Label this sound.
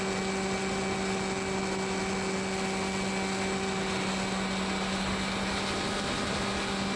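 model airplane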